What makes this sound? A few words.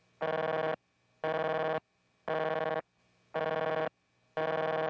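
busy tone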